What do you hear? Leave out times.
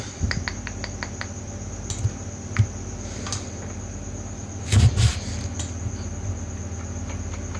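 Computer mouse clicking.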